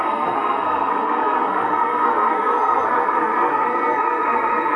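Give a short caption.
Proto-Sound 3.0 sound system of an Atlas O scale SD40-2 model locomotive playing a diesel engine idling through the model's onboard speaker: a steady, even engine sound.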